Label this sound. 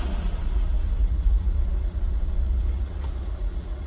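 car engine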